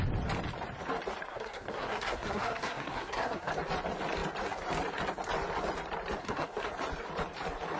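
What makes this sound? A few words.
crackling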